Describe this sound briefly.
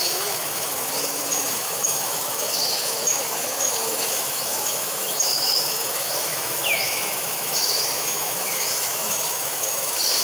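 Forest ambience.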